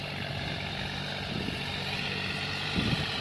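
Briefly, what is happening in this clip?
Deutz-Fahr Agrolux 50 tractor's diesel engine running steadily as it pulls a tiller through the soil.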